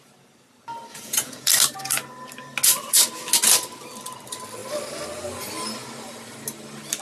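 A handful of sharp plastic clicks and knocks, about one and a half to three and a half seconds in, as a small handmade model truck on toy plastic wheels is handled and turned on a table. After that a faint steady hum.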